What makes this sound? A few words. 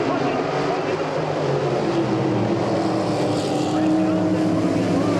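race car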